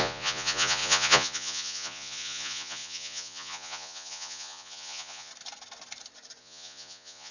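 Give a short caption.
Toothbrush scrubbing a Bosch dishwasher's fine-mesh filter screen and plastic filter in soapy water.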